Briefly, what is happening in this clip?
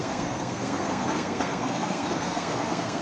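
Garlic grading machine running: garlic bulbs clattering along its belt conveyor and sheet-metal grading section in a steady, dense rattle over the motor noise.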